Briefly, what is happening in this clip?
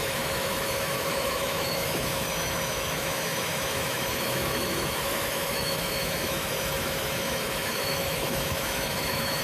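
Carpet extractor's vacuum motor running steadily, with a constant whine, as its wand is pulled across the car's carpet to suck out shampoo water.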